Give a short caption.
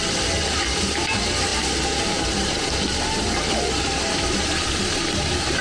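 Coconut mixture sizzling in a pot while it is stirred, cooked to draw out the oil, with a few sharp clicks of the spoon against the pot.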